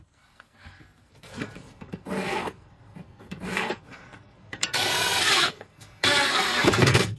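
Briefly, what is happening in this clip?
Cordless drill driving screws up into a wooden shelf board, its motor whining in bursts.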